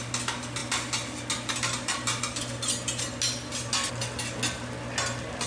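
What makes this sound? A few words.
spatula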